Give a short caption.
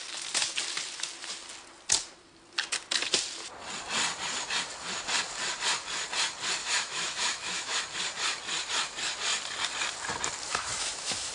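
Dry leaves crunching and twigs snapping underfoot and among branches, as people move through a wood.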